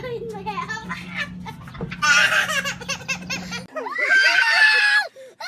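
People shrieking and laughing in high voices. There is a soft knock about one and a half seconds in, then loud shrill screams, and in the last two seconds loud high-pitched laughing screams.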